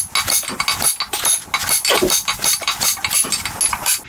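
Hammer striking a cut-up piece of pipe in a rapid run of sharp metallic blows with a high ring, driving an old wet cylinder liner out of a John Deere 3130 engine block. The blows stop about four seconds in.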